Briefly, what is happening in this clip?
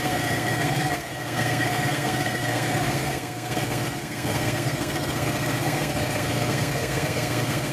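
A motor or engine running steadily, a constant hum with a high whine on top and a few brief dips in level.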